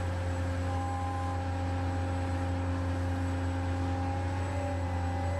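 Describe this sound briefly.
A steady low engine-like drone with several held tones above it, unchanging in strength.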